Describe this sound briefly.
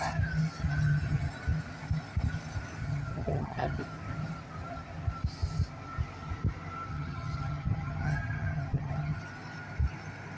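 Ural-4320 six-wheel army truck's diesel engine running as the truck is driven off its parking spot. A steady high tone runs throughout, with irregular low thumps.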